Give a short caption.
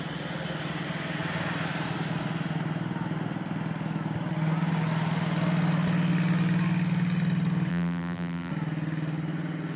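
Twin-engine Boeing 737 jet airliner on its takeoff run at full power.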